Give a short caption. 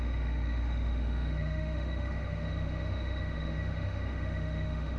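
Large John Deere tractor's six-cylinder diesel engine running steadily while the tractor drives, heard up close from the hood.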